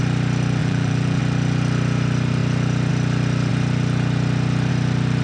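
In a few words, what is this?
generator engine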